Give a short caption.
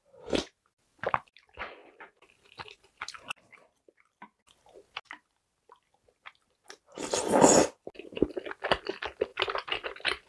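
Close-up chewing and biting of a mouthful of egg tteokbokki, with wet mouth clicks and soft crunches.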